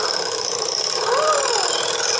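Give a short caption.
Battery-powered homemade toy engine, a syringe piston driving a CD flywheel, running steadily with a thin whine.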